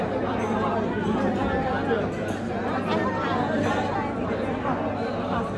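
Overlapping chatter of many dinner guests talking at once, a steady babble of voices with no single speaker standing out.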